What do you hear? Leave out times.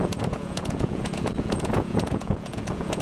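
Motorcycle engines running steadily while riding, with many sharp clicks scattered over them.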